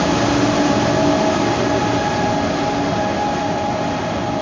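KTX-Sancheon high-speed train running past and drawing away along the platform: a loud steady rush of rolling noise with a steady electric whine of several tones from its traction equipment, easing slightly near the end.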